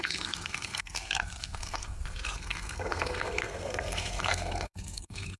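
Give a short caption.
Close-up food-preparation sounds in quick succession: crunching as a knife cuts into a pomelo's thick rind, liquid and sugar being poured into a pan, and a spatula spreading and scraping a thick orange paste. There are short silent breaks between the shots.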